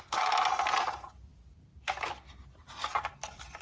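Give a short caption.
Plastic toy vehicles being handled: repeated bursts of clattering and scraping as toy cars knock against each other and the cardboard box, with sharp clicks in between.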